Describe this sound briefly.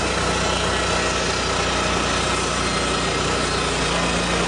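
Lucas swingblade sawmill's engine idling.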